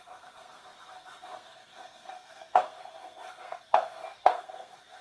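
Chalk writing on a blackboard: faint scratching with four sharp taps of the chalk against the board in the second half.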